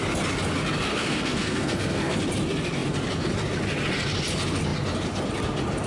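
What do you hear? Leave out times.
Narrow-gauge steam train running steadily, heard from a carriage: a constant loud rumble of wheels on the rails.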